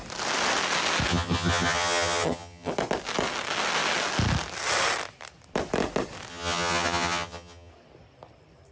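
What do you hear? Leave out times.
Fireworks going off.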